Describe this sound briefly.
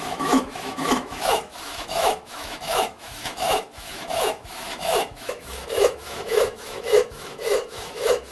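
Western handsaw cutting a red oak board by hand. Short, uneven strokes start the kerf with the thumb guiding the plate.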